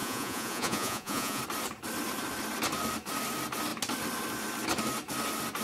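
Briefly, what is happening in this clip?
A printer running continuously, feeding and printing pages that stack in its output tray.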